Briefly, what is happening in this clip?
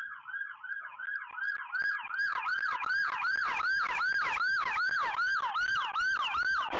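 Police car siren in fast yelp mode.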